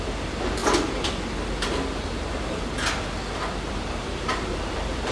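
Scattered light clicks and knocks, about seven over several seconds and unevenly spaced, from hand work on a Mitsubishi ASX's open tailgate, over a steady low workshop hum.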